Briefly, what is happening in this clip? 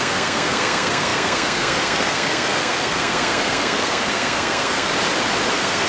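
White water of a river waterfall rushing steadily, an even hiss-like wash with little low rumble and no change in level.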